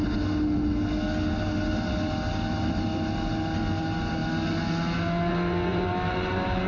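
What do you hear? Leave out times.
Front-wheel-drive race car's engine heard from inside the cabin at full throttle, its pitch climbing steadily along the straight.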